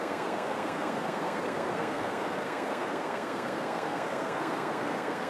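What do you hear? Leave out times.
A mountain stream rushing steadily.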